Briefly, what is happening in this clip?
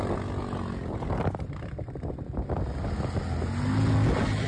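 ATV (quad bike) engine running under load off-road, revving up and down several times as the throttle is worked.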